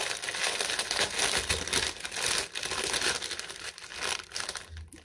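Clear plastic bags crinkling as they are handled: a dense, crackly rustle that thins out near the end.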